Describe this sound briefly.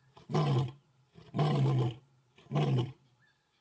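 Male lion roaring, a territorial roar of challenge to rival males.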